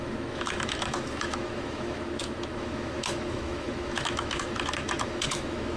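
Typing on a computer keyboard: two short runs of keystrokes with a couple of single taps between them, over a faint steady hum.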